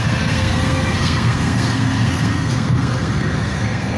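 Steady low rumble of a running engine, with a constant faint hum. A few faint bird chirps sound over it.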